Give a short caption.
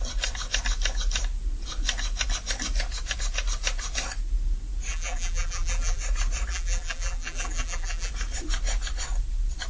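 An alcohol wipe rubbed quickly back and forth over the plastic keycaps of an HHKB Professional 2 keyboard, giving a fast, scratchy rubbing.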